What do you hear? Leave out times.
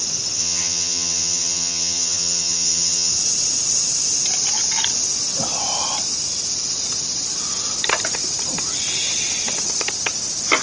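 Steady, high-pitched chorus of summer insects.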